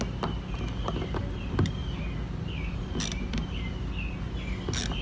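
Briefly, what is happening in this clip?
Light metal clicks of a screwdriver and nut being worked on a cleat screw through a plastic kayak hull: a few scattered clicks.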